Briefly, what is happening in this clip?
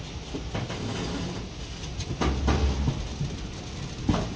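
Passenger train running along the track, heard from aboard: a steady rumble with irregular clacks and knocks of the wheels over the rails.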